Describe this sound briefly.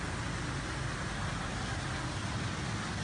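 Motorbikes and cars driving through a flooded street: engines running under a steady rushing of water and traffic noise.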